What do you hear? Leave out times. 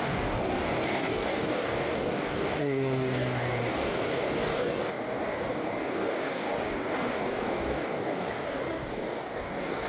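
Sea waves washing against a rocky shore, with wind buffeting the microphone. The noise shifts abruptly a few times.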